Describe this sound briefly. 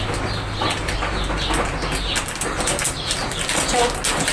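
Hands squeezing and mixing a soft, wet cookie dough in a bowl, a run of small squelches and clicks.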